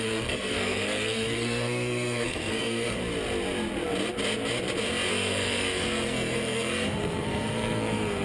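V8 engine of a Toyota Corolla drift car, heard from inside the cabin, revving up and down over and over as the throttle is worked mid-drift.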